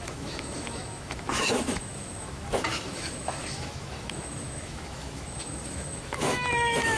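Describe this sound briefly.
Metal serving spoon clinking and scraping against bowls and plates as rice is dished out. Chickens call in the background.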